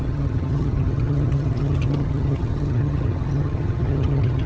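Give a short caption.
Steady low rumble of a car's engine and road noise, heard from inside the cabin while the car is driving.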